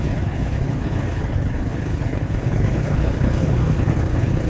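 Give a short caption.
Motorcycle engine running steadily at low speed in slow city traffic, heard from on the bike, with the hum of the surrounding cars' traffic.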